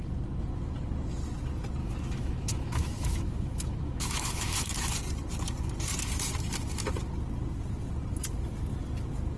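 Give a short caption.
Steady low rumble of a car idling, heard from inside the cabin, with a few short bursts of crackly rustling as the paper-lined food baskets and the chicken sandwich are handled.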